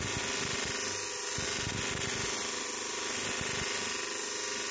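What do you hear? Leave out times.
Steel axe head ground against the spinning wheel of a bench grinder: a steady, hissy grinding rasp over the grinder's motor.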